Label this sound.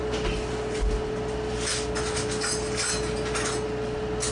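kitchen utensils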